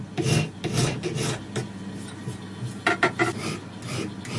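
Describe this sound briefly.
Steel marking-knife blade rubbed back and forth on abrasive paper.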